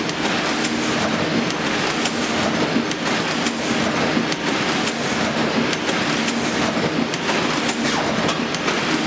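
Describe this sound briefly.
Sheet-fed offset printing press running at about 5,300 impressions an hour: a steady, dense mechanical clatter with a regular beat, over a low steady hum.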